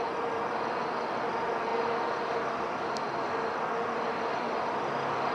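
Steady hum of city traffic at night, an even wash of noise with no distinct events.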